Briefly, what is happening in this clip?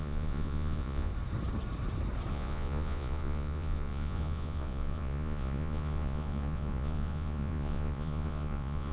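Yamaha Tracer motorcycle under way: wind rushing over the microphone with the engine's steady drone underneath.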